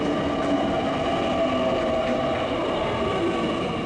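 JR Kyushu 885-series electric express train pulling slowly into a station platform, with a steady whine of several held tones over the running noise.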